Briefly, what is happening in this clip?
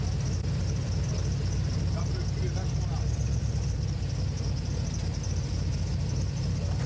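ERA AC Cobra replica's V8 engine running steadily with the car under way.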